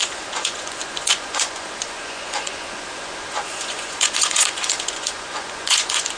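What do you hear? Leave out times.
Plastic clicking of a pyraminx puzzle being turned in quick bursts with short pauses.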